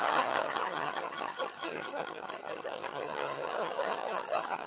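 Audience laughing at a stand-up punchline, loudest at first and slowly dying down.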